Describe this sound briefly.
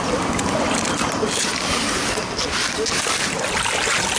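Water sloshing and splashing in several irregular short bursts as a landed carp is put back into the lake.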